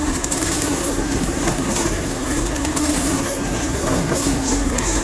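Ricoh MP C2003 colour copier running a copy job from its document feeder: a steady hum, with faint irregular ticks as sheets feed through and drop into the output tray.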